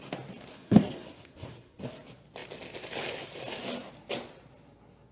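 Clear plastic wrapping rustling and crinkling as a heavy statue base is lifted out of a styrofoam packing tray, with a single loud knock about half a second in.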